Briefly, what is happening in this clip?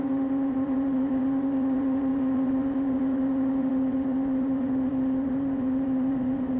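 Model trainer airplane's motor and propeller, heard from a camera on the plane.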